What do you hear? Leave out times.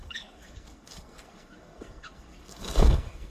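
Wing flaps of a common myna landing on a wooden bird table close to the microphone.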